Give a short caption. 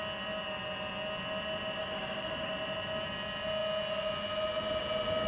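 Brushless motors of an iFlight Titan XL5 FPV quadcopter whining steadily as heard from on board, a few high tones over a low hum.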